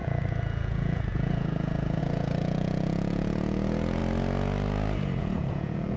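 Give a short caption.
Honda CRF250 Rally's single-cylinder engine pulling the motorcycle up a winding climb.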